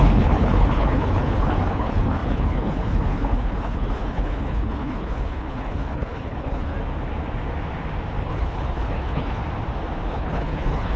berlin: friedelstraße - the city, the country & me: night-time ambience
cyclists, passers by, taxis
the city, the country & me: may 11, 2013
Berlin, Germany, 11 May 2013, 03:03